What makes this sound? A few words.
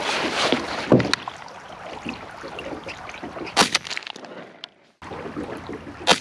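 shotgun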